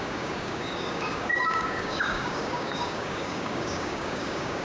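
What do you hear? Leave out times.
Forest birds calling.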